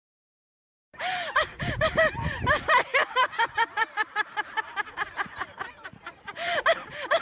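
High-pitched laughter: a quick run of giggling syllables, about four or five a second, starting about a second in.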